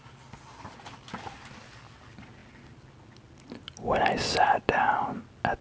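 Soft paper rustle of a picture-book page being turned by hand. About three and a half seconds in, close-up whispering begins, with a couple of sharp clicks in it.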